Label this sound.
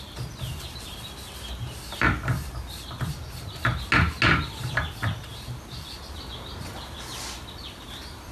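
workbench knocks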